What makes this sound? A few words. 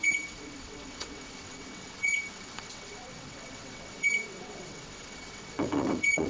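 dash camera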